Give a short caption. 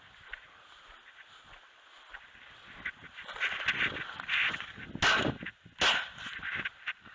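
Footsteps brushing through tall dry grass.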